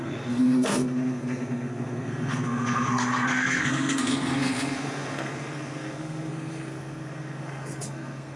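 A fork clinks sharply against a stainless steel steamer basket about a second in, then scrapes as boiled potatoes are lifted out, with a few light clicks near the end. Underneath runs a steady low hum.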